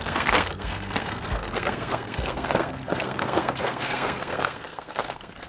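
Fiber-reinforced plastic greenhouse covering crinkling and rustling as its door flap is rolled up by hand, growing quieter near the end.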